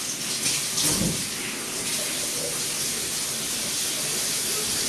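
Steady rushing hiss, with a soft low thump about a second in.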